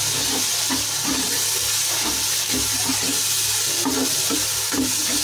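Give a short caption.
Chopped tomatoes and green chilli sizzling in hot ghee in a small frying pan as they cook down, with a steady hiss. A wooden spatula stirs and scrapes through them, knocking against the pan at irregular moments.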